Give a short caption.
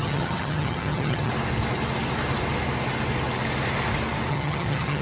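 Sailboat motoring in calm water.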